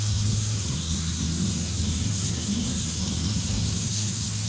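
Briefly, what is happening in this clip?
A steady low mechanical hum, as of an engine or motor running, with a faint high hiss over it.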